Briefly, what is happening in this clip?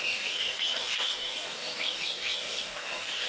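A chorus of birds chirping and twittering continuously.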